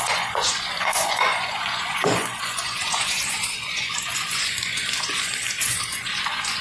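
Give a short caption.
Ground beef frying with onions and garlic in a non-stick wok.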